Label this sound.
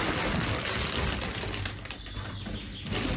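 plastic sheet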